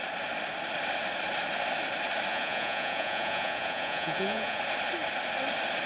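Miracle Zoo Box rhino fountain firework spraying sparks with a steady, even hiss.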